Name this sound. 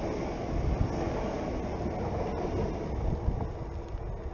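train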